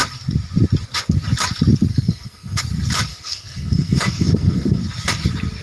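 Hand threshing of rice: bundles of rice stalks slammed down onto a slatted wooden threshing rack, giving about seven sharp whacks at irregular intervals, roughly one a second, with the rustle of straw in between.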